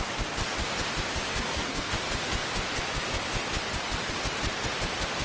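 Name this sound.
tape static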